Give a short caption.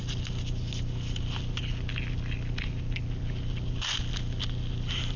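Irregular crackles, clicks and rustles of a white-tailed deer foraging in dry fallen leaves close to the trail camera.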